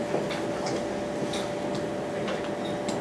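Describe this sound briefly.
Classroom room tone: a steady hum under scattered faint clicks and taps.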